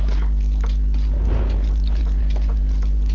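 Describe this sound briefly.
Eating by hand.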